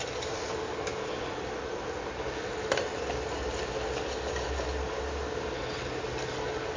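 A metal spoon stirring chunks of tripe stew in a stainless steel pot, with two sharp clicks of the spoon against the pot, one about three seconds in and one near the end, over a steady hum.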